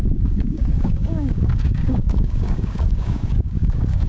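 Wind buffeting the microphone on an open boat, a loud, uneven low rumble, with faint voices under it.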